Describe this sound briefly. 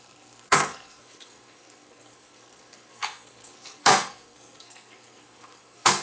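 A baby's hands slapping a thin layer of water on a plastic high-chair tray.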